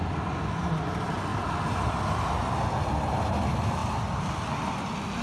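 A road vehicle passing on a wet street, its tyre and engine noise swelling gradually to a peak in the middle and easing off.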